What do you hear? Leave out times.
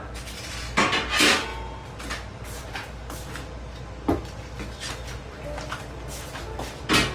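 Dishes and kitchen items being handled and set down during cleaning.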